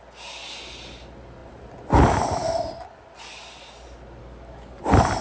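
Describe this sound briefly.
A man breathing hard through a set of push-ups.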